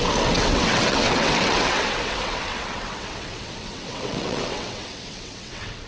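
Nature-sounds soundtrack of surf: a wave washes in, loudest about half a second in, and slowly recedes, followed by a smaller second swell.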